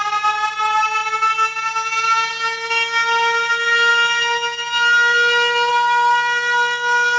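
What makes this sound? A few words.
siren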